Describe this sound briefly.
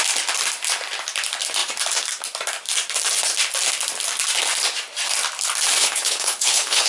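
Plastic snack wrapper crinkling and crackling as it is squeezed and torn open by hand.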